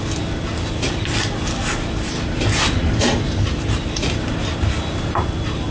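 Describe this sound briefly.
A hand rubbing and lightly patting water over the surface of flattened bread dough on a wooden board: soft rubbing with a few faint, scattered taps. A steady low hum underneath.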